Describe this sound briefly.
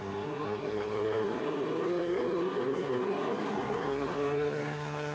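Ducati 1299 Panigale S's V-twin engine pulling on track with wind rush around the bike; its note climbs slowly.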